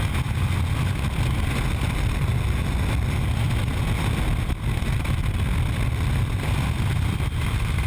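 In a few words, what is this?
helicopter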